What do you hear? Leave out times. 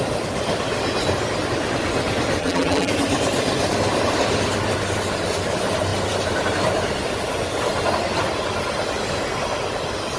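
A train's railroad cars rolling past on the track.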